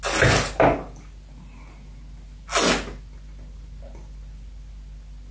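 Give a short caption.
A wine taster's mouth and breath noises while tasting a sip of red wine.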